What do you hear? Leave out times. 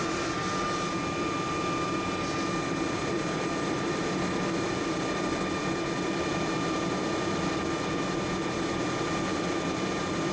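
Fryer ET-21 CNC toolroom lathe running and machining a metal part: a steady mechanical whine with several high steady tones over continuous cutting noise.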